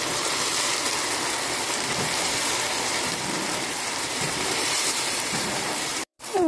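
Beaten egg and chopped strawberries sizzling in oil in a nonstick griddle pan: a steady frying hiss that drops out briefly near the end.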